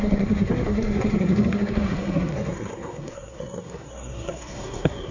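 Small fishing boat's engine running steadily, then throttled back or cut about two and a half seconds in, its sound falling away. A few light knocks come near the end.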